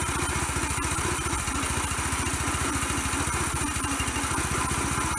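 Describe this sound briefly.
Small gasoline engine running steadily, driving the homemade ski tow rope through its geared-down chain drive.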